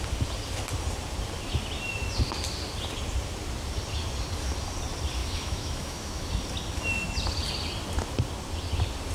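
Woodland ambience: faint birdsong, a short high whistled note followed by a buzzy trill heard twice, and a thin steady high tone for a couple of seconds midway, over a low rumble. Two sharp clicks come about one second and nearly two and a half seconds in, the second the loudest sound.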